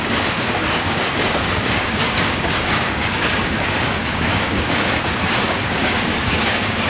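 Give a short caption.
Freight train wagons, covered hoppers and a boxcar, rolling past. The wheels clack over the rail joints in a steady, continuous rhythm of clatter.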